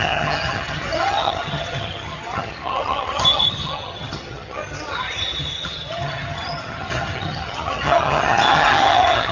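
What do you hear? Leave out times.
Busy gym noise in a large echoing hall: players' voices calling and shouting.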